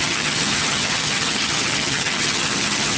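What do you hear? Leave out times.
Steady, even hiss of background noise with a faint low hum beneath it.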